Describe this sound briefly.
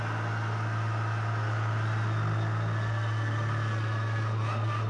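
Live grindcore band letting distorted bass and guitar ring on one sustained note as a steady loud low drone, with a higher wavering ringing tone over it and no drumming.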